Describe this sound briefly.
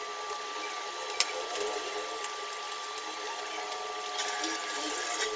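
Coated chicken pieces deep-frying in hot oil in a steel pan, sizzling and crackling, with a steady whine underneath.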